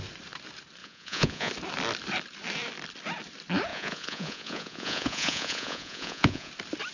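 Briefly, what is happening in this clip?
Axe chopping into the fibrous trunk of a felled fan palm to split it open.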